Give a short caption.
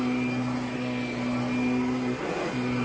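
Kirby Avalir upright vacuum cleaner running on carpet.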